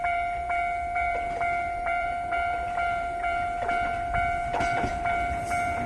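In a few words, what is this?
level crossing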